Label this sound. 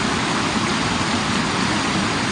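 stream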